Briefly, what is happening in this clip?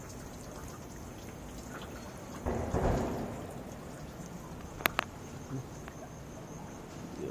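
Steady trickle and splash of water from a small rock fountain.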